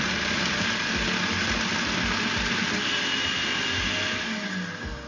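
Electric food processor running, its blade chopping pineapple chunks into a pulp. The motor runs steadily, then winds down with a falling hum about four and a half seconds in.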